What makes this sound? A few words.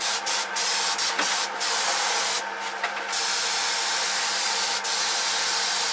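spray gun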